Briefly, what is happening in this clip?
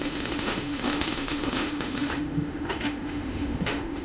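Metal clicks and rattles as wire mesh and copper tubing are handled on a steel stove body, over a faint steady hum.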